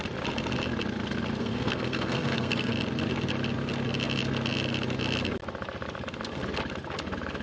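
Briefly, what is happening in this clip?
Off-road vehicle engine running under load.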